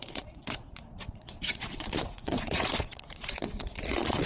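Small RC car dragging over gritty pavement: irregular crackling, scraping and crunching clicks, with louder knocks about two and a half seconds in and again near the end.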